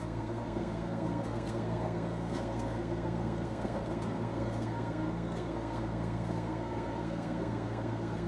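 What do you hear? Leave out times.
Steady electrical hum and running noise inside the cab of a JR Kyushu 415 series electric multiple unit.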